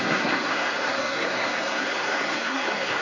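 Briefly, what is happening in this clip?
Heavy rain falling steadily on forest foliage.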